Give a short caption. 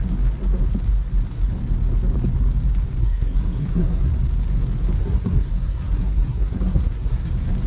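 Heavy rain drumming on a moving car's windshield and roof, a dense steady patter over a deep rumble of tyres on the wet road.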